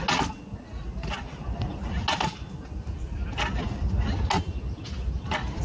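Sharp wooden knocks as short pieces of 2x4 lumber are set down and pushed against a miter saw's fence and table: three louder knocks about two seconds apart, with fainter taps between them.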